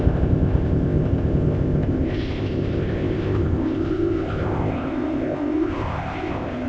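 Turbocharged AWD Honda Civic drag car accelerating hard down the strip at full throttle. Its engine note climbs steadily and drops back at each of several quick upshifts.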